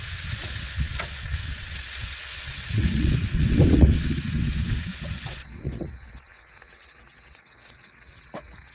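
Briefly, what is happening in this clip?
Vegetables sizzling in a frying pan over a rocket stove, a steady hiss.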